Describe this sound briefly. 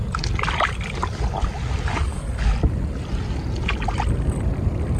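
Hands digging and squelching through wet pond mud and matted grass roots: irregular wet squelches, small splashes and dribbles of water, with a few low thumps.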